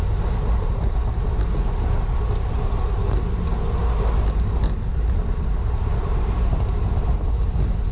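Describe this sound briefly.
Wind buffeting a GoPro's microphone on a bike in a criterium race: a loud, steady low rumble, with scattered sharp clicks throughout.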